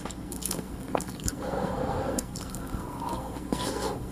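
Close-up chewing and biting of a spoonful of kimchi fried rice with a fried quail egg: wet mouth sounds with scattered sharp clicks.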